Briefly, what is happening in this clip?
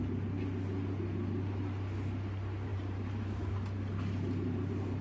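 A boat's engine running steadily at idle, a continuous low hum.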